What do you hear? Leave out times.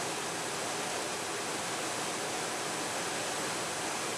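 Amana Cool Zone 18C3MD 18,000 BTU wall air conditioner running steadily in cooling mode: a loud, even rush of air from its fan over the hum of its rotary compressor. It is working properly under a light load.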